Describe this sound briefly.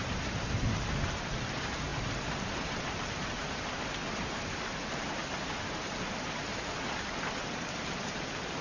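Steady rain falling.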